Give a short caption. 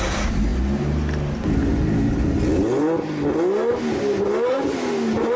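Turbocharged RB25DET straight-six in an R32 Skyline, heard at the exhaust.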